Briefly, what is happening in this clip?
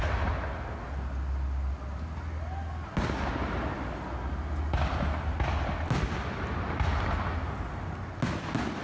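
Aerial firework shells bursting.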